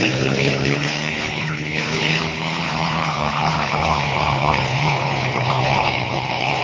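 Trail motorcycle engine running hard at high revs, its note held fairly steady.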